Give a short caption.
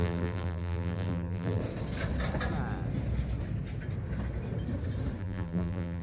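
Freight cars of a long freight train rolling past close by: steady rumble and rail noise.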